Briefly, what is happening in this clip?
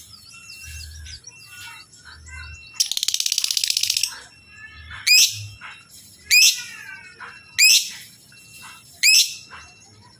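Blue-mutation lovebird calling.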